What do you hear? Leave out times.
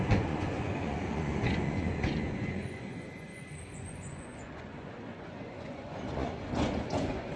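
Trams running on street track: an articulated tram's motors and steel wheels rumbling as it moves off and runs past.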